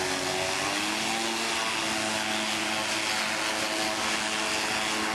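Xenon autogyro's engine and propeller running hard as the float-equipped gyro skims across the water, the engine note rising about half a second in and then holding steady.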